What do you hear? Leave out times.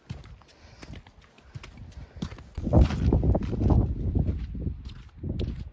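Footsteps crunching on an icy, snow-covered hill path.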